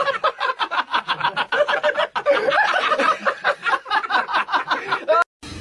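A person laughing in a long unbroken run of quick chuckles, several a second. It cuts off suddenly near the end and gives way to a faint steady hum.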